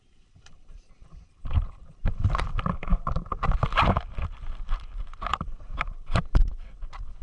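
Irregular knocks, rubs and scrapes of handling noise on a body-worn action camera as the wearer moves over rocks, starting about one and a half seconds in, with a low rumble underneath.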